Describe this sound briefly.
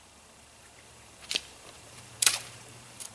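Dry wood snapping as twigs and the ends of a dead branch are broken off by hand: about eight sharp cracks at irregular intervals.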